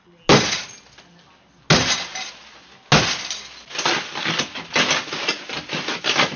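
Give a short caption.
Sledgehammer blows on a fallen toughened-glass window panel.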